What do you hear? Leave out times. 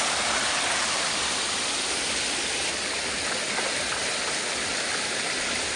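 Small mountain stream rushing and splashing over rocks, a steady hiss of water.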